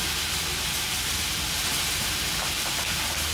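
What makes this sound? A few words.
frying food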